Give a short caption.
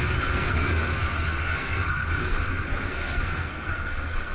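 Honda CR250R 250cc two-stroke motocross bike ridden hard on a dirt track, its engine revving up and down through corners and straights, over heavy wind rumble on the helmet-camera microphone.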